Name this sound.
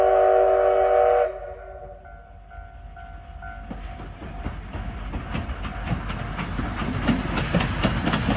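steam locomotive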